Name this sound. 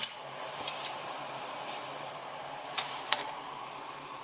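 spoon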